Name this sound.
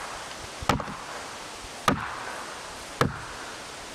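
hammer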